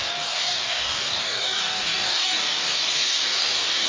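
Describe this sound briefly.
Jet engines of the Shockwave jet truck running at the starting line with a steady high whine.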